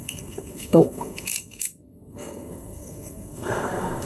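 Two sharp plastic clicks from a hard-plastic action figure's clamp accessory being worked by hand, followed by quieter handling noise.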